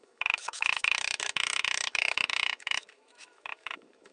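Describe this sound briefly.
Large porcelain floor tiles being set.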